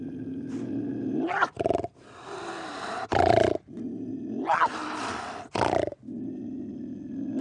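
Recorded animal growls and roars spliced together: a low, steady growl, then a string of louder, rougher roars about a second long, with abrupt cuts between the clips.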